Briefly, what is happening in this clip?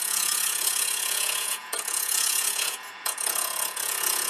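Turning gouge cutting into a spinning algarrobo wood blank on a lathe: a rough, scraping hiss that drops out briefly several times as the tool is lifted off the wood, over the lathe's steady hum.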